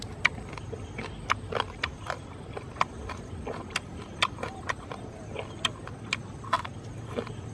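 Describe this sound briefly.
Close-up sounds of someone chewing grilled bird.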